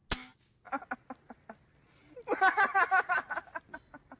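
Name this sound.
air rifle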